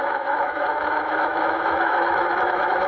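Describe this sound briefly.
Ride-on miniature Class 08 shunter locomotive running as it pulls away, its drive note rising steadily in pitch as it gathers speed.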